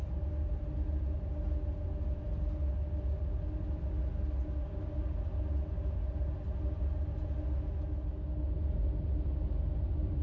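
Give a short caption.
Rd2 electric locomotive running with a freight train.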